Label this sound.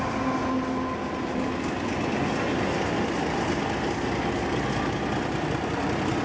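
diesel locomotive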